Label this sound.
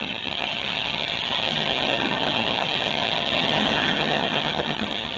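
train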